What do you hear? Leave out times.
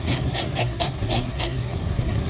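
Yamaha Blaster quad's two-stroke single-cylinder engine, bored out to 260cc, running hard and revving up and down while the quad is ridden in a wheelie.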